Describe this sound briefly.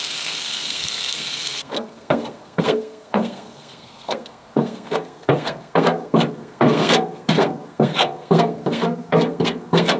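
Beef, onions and potatoes sizzling on the steel top of a wood-burning tent stove, cut off suddenly.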